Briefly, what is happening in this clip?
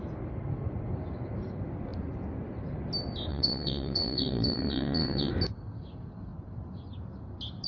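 A small songbird singing.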